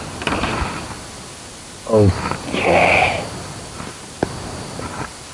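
A man's short grunt, falling in pitch, then a breathy sniff, with a single faint click a little later.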